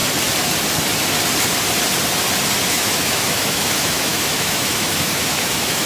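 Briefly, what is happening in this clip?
Steady, even rushing noise like a hiss, with a faint steady tone beneath it.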